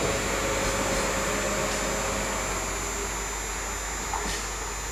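Diesel railcar's engine running at a station platform: a steady low hum with mechanical noise and a higher tone that fades out about two and a half seconds in.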